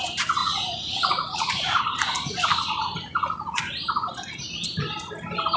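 House crows calling in a dense run of short, harsh caws, several a second, overlapping one another, with sharp clicks mixed in.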